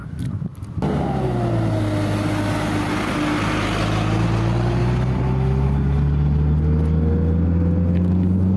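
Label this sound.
vehicle engine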